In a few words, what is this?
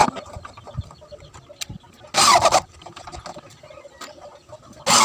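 electric drill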